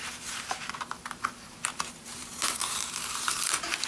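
Small cardboard trading-card box being handled at its end flap to open it: scattered faint clicks and crinkles, with two sharper snaps in the second half.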